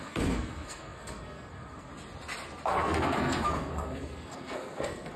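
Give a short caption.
Bowling alley sounds.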